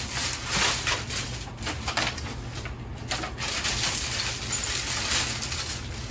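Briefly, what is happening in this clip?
Plastic packaging rustling and crinkling in a few short bursts as bagged parts and papers are handled and pulled from a cardboard box, over a steady low hum.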